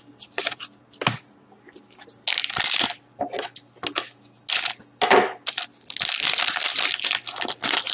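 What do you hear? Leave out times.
Foil trading card pack being cut open with scissors and its wrapper crinkled and pulled off, with short scrapes from cards being handled.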